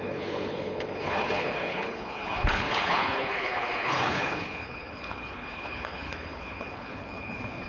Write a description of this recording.
The beautiful train line between Benevento and Avellino in the rural area of Irpina is threatened to be shut down in October 2012. Also the line between Avellino and Rocchetta is facing its end. The closing of the rail lines is a part of a larger shut down of local public transport in the whole region of Campania. The recordings are from the train station of Altavilla and composed as an homage to the Benevento-Avellino -and Avellino-Rocchetta line. Recorded with a shotgun and a Lavalier microphone.